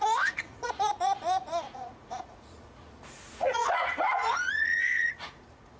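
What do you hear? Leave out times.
A baby laughing: quick repeated bursts of high-pitched laughter.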